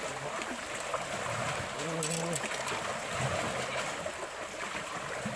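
Lake water lapping and washing against shoreline rocks, a steady wash, with a short voiced sound about two seconds in.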